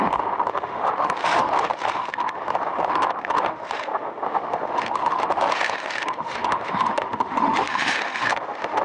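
Wind and water noise aboard an RS Aero racing dinghy sailing hard in strong wind: a steady rush with a rapid, irregular run of slaps and knocks from waves against the hull and gusts on the microphone.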